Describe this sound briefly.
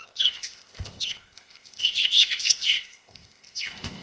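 Budgerigars chattering and warbling in quick, scratchy spells with short pauses between.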